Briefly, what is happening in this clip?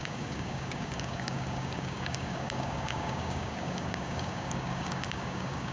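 Wood campfire crackling: a steady hiss of burning logs with irregular sharp pops and snaps.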